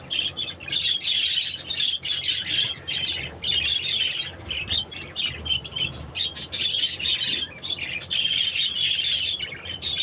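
A flock of budgerigars chattering nonstop, many birds chirping and warbling over one another.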